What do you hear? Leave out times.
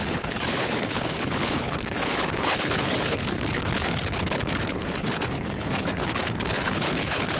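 Loud, steady wind buffeting the microphone in a gale of sustained winds above 100 km/h.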